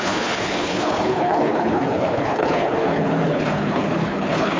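Engines of several dirt-track race trucks racing around the oval, a loud, continuous engine drone whose pitch shifts as the trucks lap through the corner.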